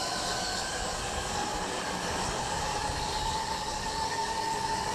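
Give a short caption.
Electric go-kart motor whining at speed, heard from onboard, its pitch drifting slowly up and down as the kart speeds up and slows through the corners, over a steady rushing noise.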